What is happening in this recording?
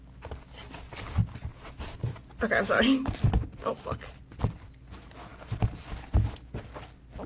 Flesh Slice and Slash
Various takes of flesh being slashed and sliced. Created by slashing at a watermelon with a butter knife.
We ended up using this in a horror slasher film when the killer slices a victim's neck.
splat, slicing, bloodsplat, horror, knife, foley, blood, squelch, flesh, slash, horror-effects, intestines, slice, slasher, horror-fx, death, gore